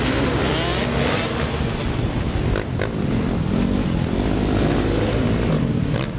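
Several enduro motorcycle engines revving and accelerating together as the bikes pull away from a start, their pitch rising and falling over one another, with wind noise at the rider's helmet.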